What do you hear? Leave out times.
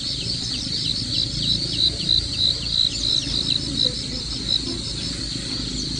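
Insects chirring in a faint, steady, high-pitched pulsing chorus.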